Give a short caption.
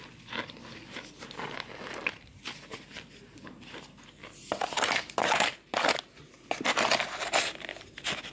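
Chunks of pressed cornstarch being crunched, in several bursts of quick crackly crunches with short pauses between them.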